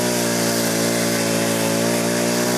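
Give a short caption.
Maruyama MBS3600RS 36cc two-stroke backpack brush cutter engine running loud and steady at high revs.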